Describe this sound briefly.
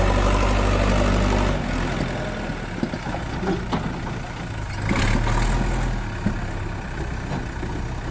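JCB 3DX backhoe loader's diesel engine running and revving under load as the front bucket digs into and lifts sand.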